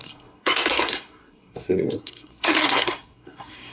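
A pair of small dice clattering on a hard desktop, in two short bursts of rattling clicks about two seconds apart.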